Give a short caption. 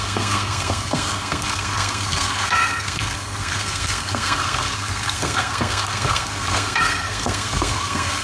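Celery, pineapple and mushrooms sizzling in a stainless steel frying pan while a wooden spatula stirs and scrapes them. Several times the spatula knocks against the pan, making it ring briefly.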